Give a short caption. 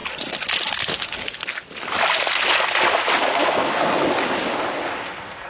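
English springer spaniels splashing through shallow lake water.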